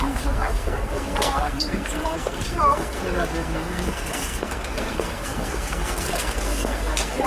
market hall, Torun Poland
sounds from the Torun market halls